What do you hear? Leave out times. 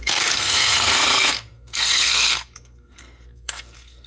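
Cordless Ryobi power driver spinning out transmission filter bolts.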